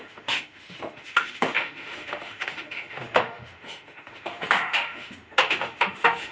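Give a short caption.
Steel bowl and metal tub knocking and clanking irregularly as two goat kids feed from them and push them about, one standing in the tub.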